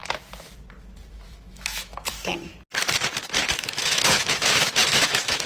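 Brown paper bag crinkling and rustling as it is handled and opened close to the microphone, faint at first and loud from about two and a half seconds in.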